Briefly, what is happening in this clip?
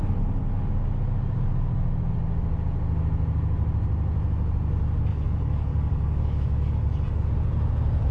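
Shelled corn pouring out of a hopper-bottom grain trailer through a steel pit grate: a loud, steady rushing hiss.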